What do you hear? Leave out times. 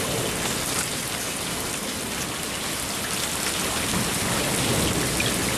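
Heavy rain pouring steadily onto a flooded yard.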